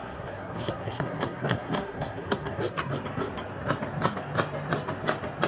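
Large tailor's scissors cutting through brocade saree fabric: a steady run of short snips, with the cloth rustling and sliding as it is cut.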